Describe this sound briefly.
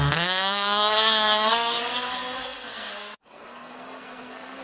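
Rally car engine revving hard past spectators.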